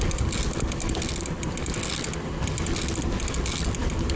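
Shimano TLD 25 lever-drag reel being cranked in, a rapid run of mechanical ratchet-like clicks from the reel that thins out after about two seconds.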